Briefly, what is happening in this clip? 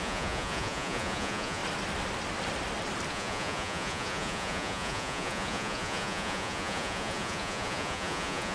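Steady rain falling, an even hiss throughout.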